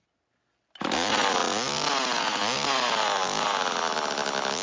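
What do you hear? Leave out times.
Homelite Super EZ Automatic two-stroke chainsaw running, its engine revved up and dropping back again and again.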